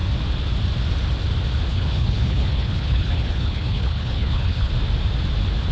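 Steady wind noise on an outdoor microphone: a low rumble under an even hiss, with no breaks.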